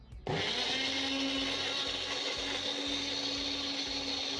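Electric mixer grinder running at full speed, puréeing chunks of Kesar mango in its small jar. The motor starts abruptly about half a second in, after a light knock, and then holds a steady, even whir with a constant motor hum.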